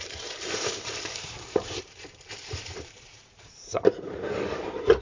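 Clear plastic shrink-wrap crinkling as it is peeled off a cardboard craft-kit box, then cardboard rustling with a sharp knock about five seconds in as the box is handled.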